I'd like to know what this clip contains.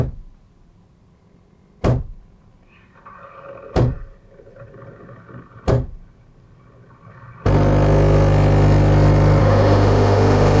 Soundscapes > Other
Bosch Tassimo coffee machine
I recorded the sound of my Tassimo coffee machine. The entire brewing process is recorded — from start to the finished cup of coffee. Recorded with a Zoom H1n and a Movo X1-Mini microphone mounted on a mini tripod.
coffee, coffee-machine, H1n, kitchen, MovoX1-mini, tassimo